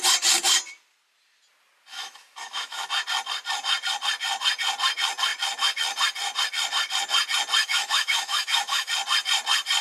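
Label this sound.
rasping strokes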